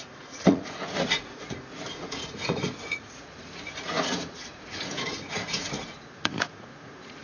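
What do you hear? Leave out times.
Dumeril's monitor lizard feeding on a wooden enclosure floor: irregular clicks, knocks and scrapes of its claws and jaws against the board and the food, in busier bursts here and there.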